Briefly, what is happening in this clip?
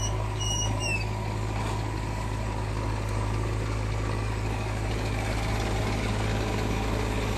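JCB 3DX backhoe loader's diesel engine running steadily as the machine works its front loader bucket.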